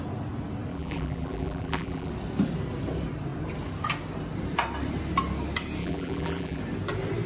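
Steel ladle clinking against a steel serving bowl and the rim of a large steel pot as chickpea curry is dished out: about eight sharp metallic clinks, a few ringing briefly, over a steady low background rumble.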